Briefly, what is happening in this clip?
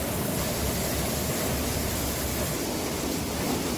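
Tractor-driven maize sheller and dehusker thresher running while threshing corn cobs, a steady dense mechanical rush.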